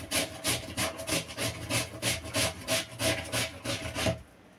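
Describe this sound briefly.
Raw potato being grated on a small handheld grater.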